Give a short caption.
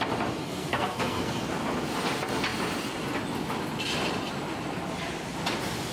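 Machinery running on a lumber-processing line in a woodworking plant: a steady din of motors and conveyors, with scattered short knocks and clatters throughout.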